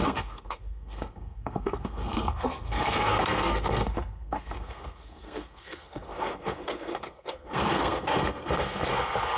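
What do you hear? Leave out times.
Cardboard and plastic toy packaging being handled and opened by hand: rustling and scraping in irregular bursts.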